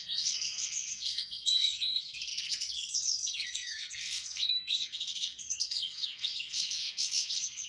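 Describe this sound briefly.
Caged European goldfinches (Siberian and parva forms) and a Raza Española canary singing together.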